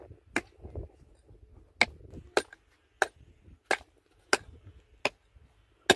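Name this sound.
hammer strikes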